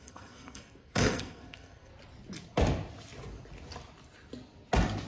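Partly filled plastic water bottle being flipped and landing on a table with a hard knock, four times: evenly spaced at first, with the last two close together near the end.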